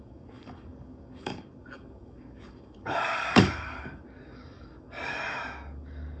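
A man breathing hard through his mouth: three heavy out-breaths about two seconds apart, with a few faint clicks before them. It is his reaction to the burn of Carolina Reaper hot wings.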